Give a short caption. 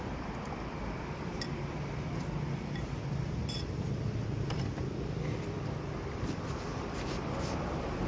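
Road traffic on a highway.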